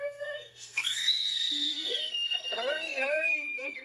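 A young child's long, high-pitched shriek starting about a second in and held for about three seconds, slowly falling in pitch, with another person's voice talking or laughing underneath.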